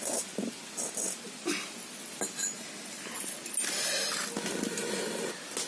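Scattered light knocks and clinks as an iron kadai is set on a brick wood-fire stove. Near the end comes a steady breathy rush as air is blown through a metal blow pipe into the fire under the pan to fan the flames.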